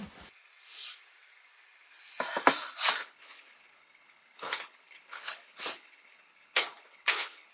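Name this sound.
laptop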